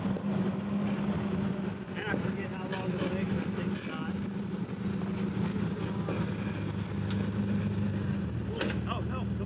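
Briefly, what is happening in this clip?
Jeep Wrangler Rubicon engine running at steady low revs as the Jeep crawls up a rock ledge, with a few sharp knocks along the way.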